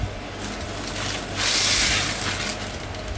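Plastic bag of frozen peas, corn and red pepper rustling and crinkling as the vegetables are tipped out into a pot of boiling water, with one loud burst of crinkling about one and a half seconds in.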